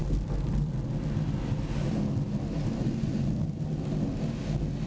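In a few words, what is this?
thunder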